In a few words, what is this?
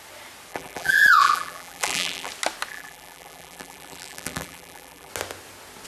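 dog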